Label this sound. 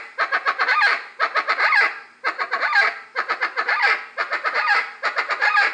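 chachalaca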